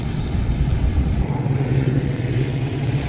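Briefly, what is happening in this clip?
Provincial buses, a King Long XMQ6101Y, a Hino RN8J Grandecho II and a Zhongtong LCK6118H, driving past one after another on a rain-wet road: diesel engines running with tyre hiss.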